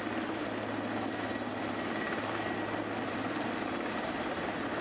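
Denel Rooivalk attack helicopter with twin Makila turboshaft engines flying close by: a loud, steady thrum of the main rotor with a thin steady turbine whine above it.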